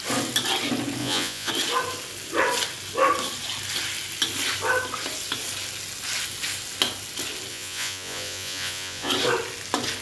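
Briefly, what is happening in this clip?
Pieces of meat frying in a large black metal wok, sizzling steadily while a metal spatula scrapes and tosses them over the pan in many short, irregular strokes.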